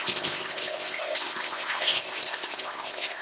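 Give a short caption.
Water running and splashing steadily, with scattered light clicks and knocks.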